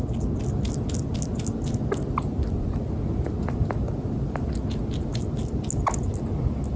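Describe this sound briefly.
Sugar glider chewing and nibbling food, a steady patter of small wet clicks from its mouth.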